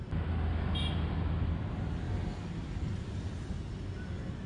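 Udyan Express passenger coach running at speed, heard from its open doorway: a steady low rumble of wheels on the rails with rushing air. A short high-pitched tone sounds about a second in.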